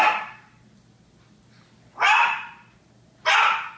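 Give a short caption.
Japanese Chins barking.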